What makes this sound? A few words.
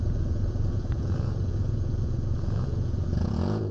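dune buggy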